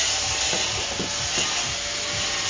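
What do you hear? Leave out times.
A plastic fender flare being handled and shifted against a vehicle's wheel arch: rubbing and scraping with scattered light knocks and clicks.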